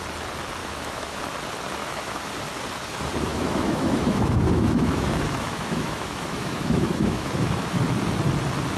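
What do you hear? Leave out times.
Heavy rain falling steadily on a wet road and car park.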